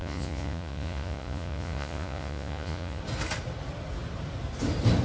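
Grocery-store background: a steady low rumble with a few light clatters, and a louder bump about five seconds in.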